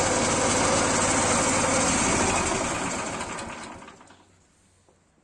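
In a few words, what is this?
petrol engine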